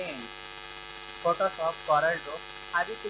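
Steady electrical mains hum and buzz with many evenly spaced overtones, running under a man's voice reading aloud in Hindi.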